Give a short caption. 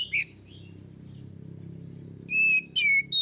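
A male Oriental magpie-robin singing.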